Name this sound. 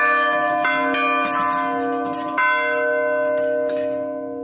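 bell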